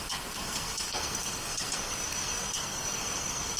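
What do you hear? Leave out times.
Wooden chopsticks clicking and tapping against a nonstick frying pan as a thin egg sheet is lifted and turned, with irregular light ticks over a steady background hiss and a faint high whine.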